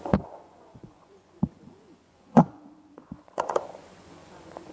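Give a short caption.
Paintball marker shots: sharp single pops.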